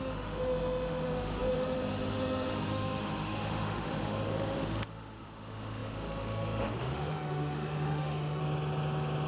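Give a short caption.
Manitou MT1440 telehandler's diesel engine running and revving as it works the loader bucket, with steady tones over the engine note.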